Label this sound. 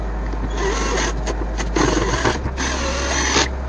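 cordless drill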